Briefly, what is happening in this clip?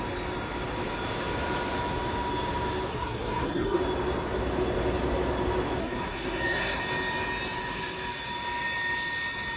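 British Rail Class 03 diesel shunter D2112 hauling a train of empty wagons, with its Gardner diesel engine and steady rolling noise.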